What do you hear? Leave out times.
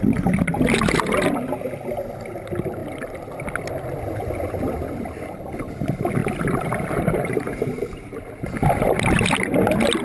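Scuba regulator breathing heard underwater.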